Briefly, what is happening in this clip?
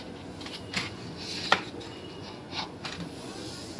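A paper cup-noodle bowl being handled on a kitchen counter: a few soft rustles and light taps.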